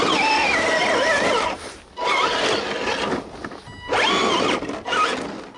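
Founder II 1/8-scale RC crawler's electric motor and gear train whining in several throttle bursts, the pitch rising and falling with load as its mud-caked tires spin and claw up a loose dirt slope.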